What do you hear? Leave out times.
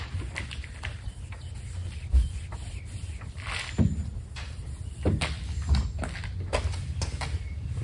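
Microfiber towel being wiped by hand over car paint, faint rubbing strokes with a few soft thumps in between.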